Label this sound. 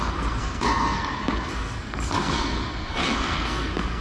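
tennis ball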